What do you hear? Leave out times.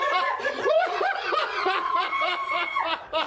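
Several people laughing and giggling, with overlapping chatter.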